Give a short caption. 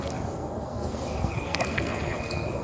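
Kayak paddling in calm water: the paddle blade dipping and water trickling and dripping off it, with a few light clicks.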